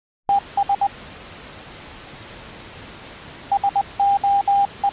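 A steady hiss of static that starts suddenly about half a second in, with a single steady beep tone keyed over it like Morse code. There are a few short beeps at first, then from about four seconds in three short, three long and three short beeps, the Morse signal SOS.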